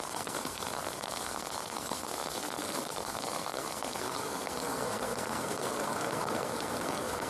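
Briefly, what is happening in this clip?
Heavy rain falling, a steady rush with many close raindrops ticking and tapping.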